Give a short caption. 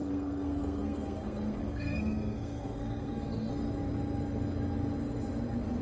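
Diesel freight locomotive passing close by with its engine running in a steady tone.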